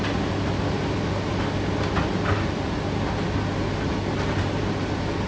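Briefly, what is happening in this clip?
Indesit IDC8T3 condenser tumble dryer running on its high-heat cycle: a constant low hum with occasional faint clicks.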